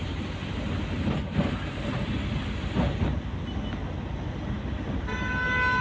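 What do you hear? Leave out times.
Steady engine and road rumble heard from inside a moving car, with a vehicle horn.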